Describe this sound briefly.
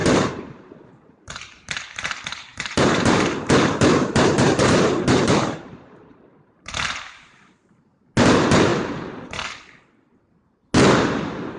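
Aerial fireworks bursting overhead.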